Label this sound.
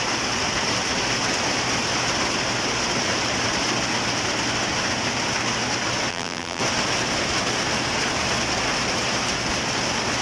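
rain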